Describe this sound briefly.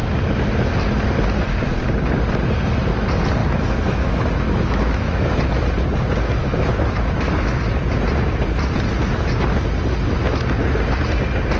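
Motorcycles running in a large parade: a steady, loud mass of engine noise with wind buffeting on the microphone.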